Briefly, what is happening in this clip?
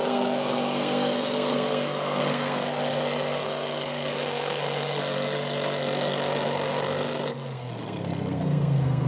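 Gasoline engine of a Dodge pickup truck pulling a sled under full load.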